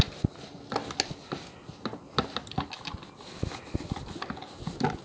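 Irregular light clicks and knocks of small metal parts of a model steam locomotive, its brass boiler and frames, being handled, shifted and taken apart on a table; the sharpest click comes about a third of half a second in.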